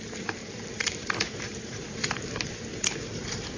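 Kitchen shears snipping crispy cooked bacon into small pieces: several short, sharp crunchy snips, spaced roughly a second apart.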